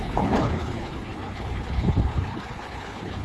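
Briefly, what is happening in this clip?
Diesel engine of a Mack MR front-loader garbage truck with a McNeilus Atlantic body, running and changing pitch as it revs.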